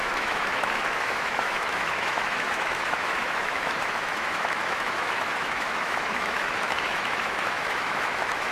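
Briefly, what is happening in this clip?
Concert audience applauding steadily: dense, even clapping with no break.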